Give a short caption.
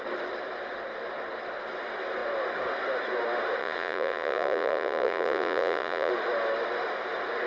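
CB radio receiver hissing with loud, steady band static, rough band conditions.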